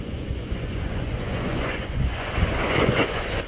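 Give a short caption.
Skis sliding and scraping over snow, with wind buffeting the microphone.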